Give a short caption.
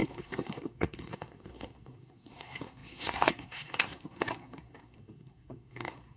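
A folded paper poster being handled and unfolded.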